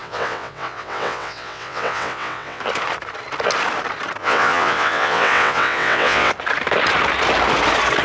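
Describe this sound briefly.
Skis sliding and crunching over snow.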